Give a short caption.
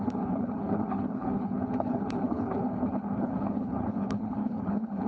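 Steady rushing of wind on the microphone mixed with tyre and drivetrain noise from a cyclocross bike ridden over a muddy course.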